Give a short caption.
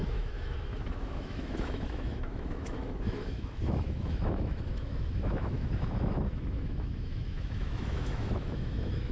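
Wind buffeting the action camera's microphone as a mountain bike rides fast down a hard-packed dirt trail, with tyres rolling over the dirt and the bike clattering in short knocks over bumps.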